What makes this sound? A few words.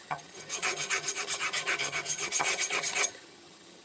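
file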